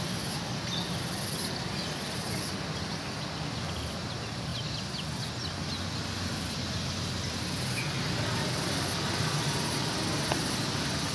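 Outdoor background ambience: a steady low rumble with insects chirping in a high band that comes and goes about once a second.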